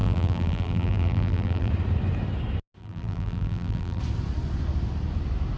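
Road traffic: a steady noise of passing vehicles with a low rumble. It drops out to silence for a moment about three seconds in, then carries on.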